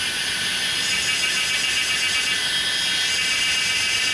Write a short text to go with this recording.
Cicada and Bird sounds, Zoom H2n MS+XY